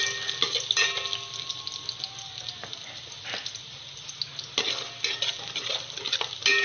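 Chopped garlic sizzling in hot oil in an aluminium pot while a metal spoon stirs it and knocks against the pot. A few of the knocks ring out with a short metallic tone, near the start and again near the end.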